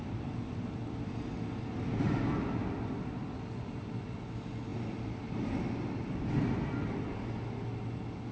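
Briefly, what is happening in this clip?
Large engine lathe taking a slow cut in hardened steel with a carbide-tipped tool: a steady machine rumble.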